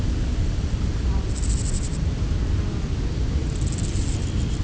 Saint-Martin-de-Nigelles, France - Grasshoppers
On a very hot summer day, grasshoppers singing in the tall grass burned by the sun.